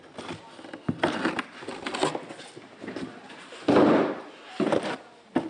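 Shrink-wrapped cardboard boxes of trading cards being handled and set down on a table: a few short knocks and rustles, with one louder rustle about four seconds in.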